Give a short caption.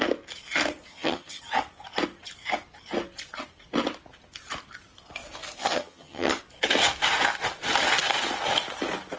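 Hard clear ice being bitten and chewed close to a microphone.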